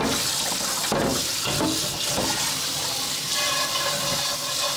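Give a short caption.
Kitchen tap running full into a stainless steel sink while an enamelled cast-iron pot is rinsed and scrubbed under the stream.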